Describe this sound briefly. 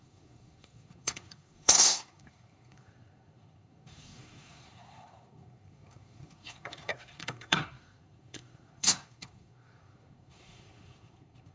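A metal ruler being set down and shifted on a tabletop, giving a handful of sharp clinks and taps spread over the stretch, with soft scratchy strokes of a permanent marker drawn along its edge in between.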